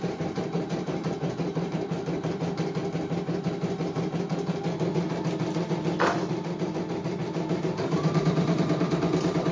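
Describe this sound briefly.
CNY E900 computerised embroidery machine stitching a test design: rapid, even needle chatter over the motor's steady hum.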